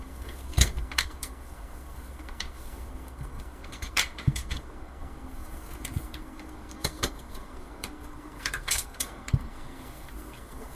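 Scattered clicks and light clatter of handling on a workbench: a Disk II drive's metal chassis being turned and set down, and multimeter test leads being moved about. A steady low hum runs underneath.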